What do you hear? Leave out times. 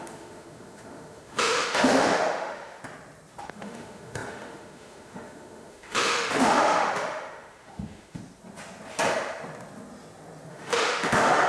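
Skateboard on a concrete floor during repeated trick attempts.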